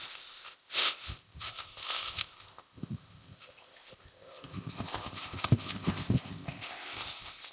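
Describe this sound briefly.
Close, irregular rustling and crackling of leaves, dry straw and plastic mulch being handled by gloved hands while weeding.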